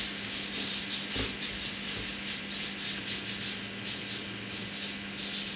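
Felt-tip marker writing on flip chart paper: a quick, irregular run of short, scratchy strokes as letters are written.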